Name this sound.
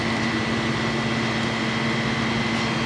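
room hum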